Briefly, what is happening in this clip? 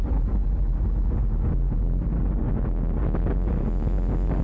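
Falcon 9 first stage's nine Merlin 1D engines running during ascent. A loud, steady, deep rumble with a dense crackle through it, the engines reported running at nominal chamber pressure.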